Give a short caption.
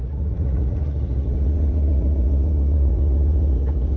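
Modified 2020 Shelby GT500's supercharged 5.2-litre V8, breathing through an upgraded exhaust with an X-pipe, running loud as the car rolls out.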